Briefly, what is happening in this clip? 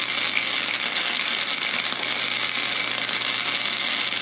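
Flux-core arc welding.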